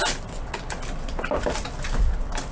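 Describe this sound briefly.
Sealed cardboard boxes of trading cards being picked up, tapped and set down on a table: a string of scattered sharp taps and knocks.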